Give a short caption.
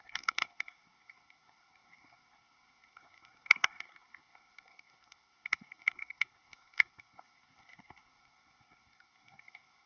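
Irregular knocks, clicks and bumps heard through a GoPro's waterproof housing lying under lake ice, muffled as it is underwater.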